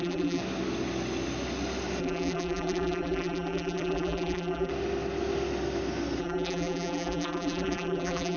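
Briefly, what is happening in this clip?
Cat 312D L hydraulic excavator's four-cylinder diesel running steadily under hydraulic load as it digs and loads dirt.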